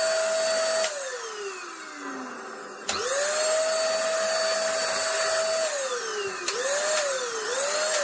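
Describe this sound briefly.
Corded stick vacuum cleaner's motor switched on and off again and again. It spins up to a steady whine and winds down with falling pitch, and several times it is flicked on only briefly, rising and dropping in quick succession. This is the on/off switch being tested after a repair that bent the switch pin so the push rod reaches it.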